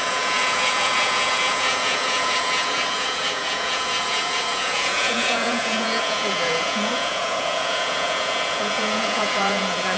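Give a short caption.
Handheld hair dryer running steadily on wet hair, a constant rush of air with a thin steady whine.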